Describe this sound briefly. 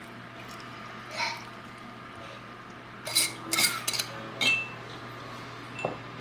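Glass mason jars clinking and knocking against one another and the wooden board as they are handled and filled.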